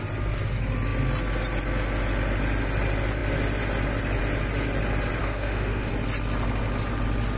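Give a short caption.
Zetor 6340 tractor's diesel engine running steadily under load while pulling a plough through mud, heard from inside the cab, with small cab rattles and clicks.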